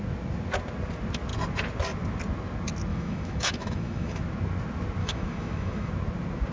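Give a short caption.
A scattering of faint clicks and taps as the plastic and metal parts of a Realistic SCT-29 cassette deck's transport mechanism are handled while a drive belt is worked around the flywheel.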